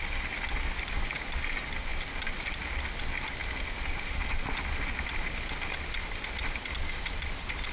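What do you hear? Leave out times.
Mountain bike rolling fast down a loose gravel trail: wind buffeting the camera microphone, with the tyres crunching over gravel and scattered clicks and rattles from the bike.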